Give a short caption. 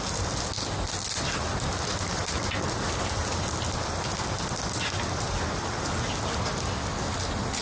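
Soft crackling: scattered clicks and pops over a steady hiss.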